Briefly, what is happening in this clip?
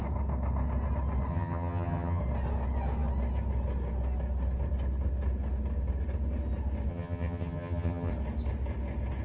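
Heavy diesel engine of a Shantui DH17 crawler bulldozer running steadily under load as it works its tracks through waterlogged sand, a deep, continuous drone.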